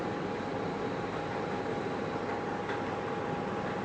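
Steady room noise: an even hiss with a faint, constant high tone running through it.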